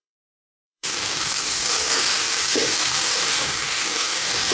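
Silence for about a second, then chopped jilmil greens frying in hot oil in a metal kadai: a loud, steady sizzle. The metal spoon stirring them gives the odd scrape and knock against the pan.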